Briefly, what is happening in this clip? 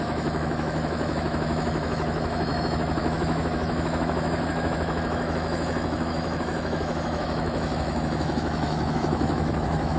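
Bell 206 JetRanger helicopter running on the ground with a steady turbine and rotor sound.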